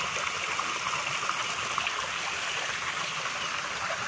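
Steady, faint hiss of running water, with a couple of faint ticks.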